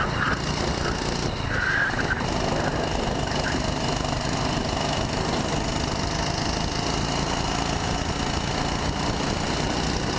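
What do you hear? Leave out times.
Go-kart engine running at racing speed, heard on board. Its note rises and falls slowly as the kart slows for corners and speeds up again.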